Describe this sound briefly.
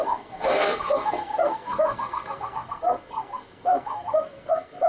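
Caged snowcocks calling.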